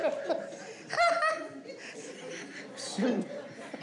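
A few people laughing and chuckling, with a loud burst of laughter about a second in and another, quieter, about three seconds in.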